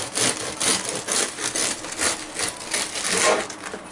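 Bread knife sawing back and forth through the crusty crust and crumb of a homemade wheat-and-rye cottage loaf, about three rasping strokes a second, loudest just before the slice comes free near the end.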